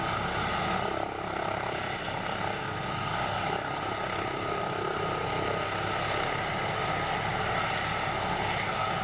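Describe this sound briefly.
Airbus H145 D3 helicopter running steadily in a low hover: the whine of its twin turbines over the noise of the five-blade main rotor and the ducted Fenestron tail rotor.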